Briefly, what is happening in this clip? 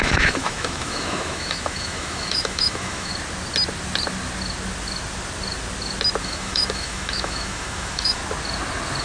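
Handling noise on a camera mounted on a foam RC model plane.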